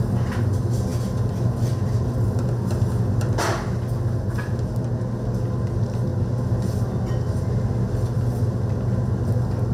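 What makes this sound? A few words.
machine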